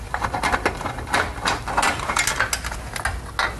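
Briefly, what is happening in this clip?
Screwdriver taking two screws out of a stainless steel rough-in box: irregular metallic clicks and ticks of the tool and screws against the sheet metal.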